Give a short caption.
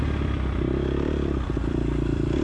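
KTM 250 XC-F single-cylinder four-stroke dirt bike engine ridden hard, revving up and dropping back over and over as the rider works the throttle and gears, with some clatter from the bike.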